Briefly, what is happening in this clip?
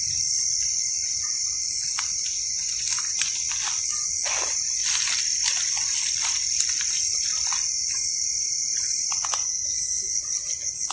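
Night insect chorus.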